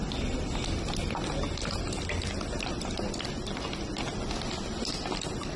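Cooking oil poured in a thin stream from a plastic bottle into an empty aluminium pan: a faint trickle with scattered soft ticks over a steady low hum.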